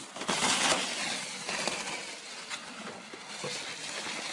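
Plastic sled scraping and crunching down an icy snow slide, loudest about half a second in, with scattered sharp clicks.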